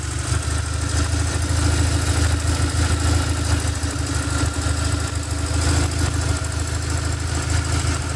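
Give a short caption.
BMW R1150R's air/oil-cooled boxer twin idling steadily.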